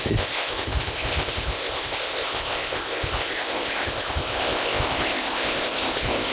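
Wind buffeting the microphone: a rushing hiss with an uneven low rumble that rises and falls with the gusts.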